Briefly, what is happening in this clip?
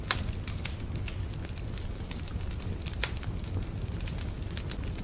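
Fire crackling, with many sharp, irregular pops over a steady low rush.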